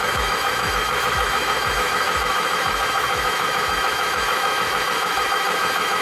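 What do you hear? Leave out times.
TOPA 12-volt 300-bar PCP air compressor running while filling a 0.25 L air tank.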